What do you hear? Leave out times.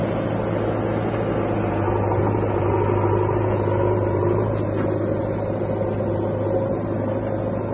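Heavy diesel engine idling steadily, a low even hum.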